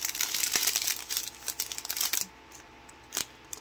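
Small clear plastic bags of diamond-painting drills crinkling as they are handled. The crinkling is busy for the first half and then dies down, leaving one sharp click near the end.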